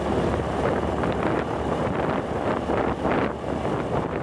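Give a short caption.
Motorcycle engine running steadily while riding along a road, with wind buffeting the microphone.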